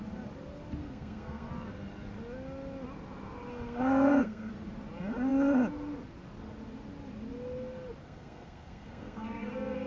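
A herd of beef cows and calves mooing, many calls overlapping throughout, with two loud bellows close by a little before the middle.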